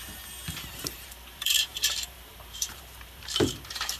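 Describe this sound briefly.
A few light clicks and clinks of small hard objects being handled and set down.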